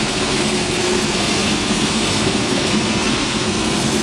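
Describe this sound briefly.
Dog food production line machinery running: motors and rotating drums make a steady, continuous mechanical noise with a low hum under it.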